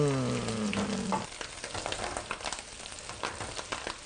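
Shallots, garlic and herbs frying quietly in butter in a stainless steel sauté pan, with scattered clicks and scrapes of a wooden spoon stirring them. For the first second and a half a man's long drawn-out voice sound, falling in pitch, is louder than the frying.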